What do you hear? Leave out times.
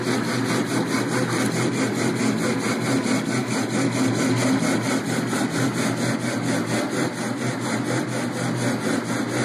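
Stepper motors of a home-built mUVe 3D printer driving the X and Y axes through their belts: a steady mechanical buzz with a fast, even pulse in it.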